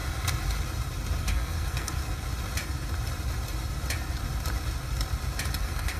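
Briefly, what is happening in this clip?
Firework fountain and fire burning in a fireplace.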